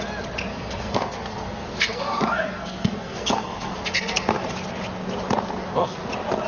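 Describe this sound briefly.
Tennis rally on a hard court.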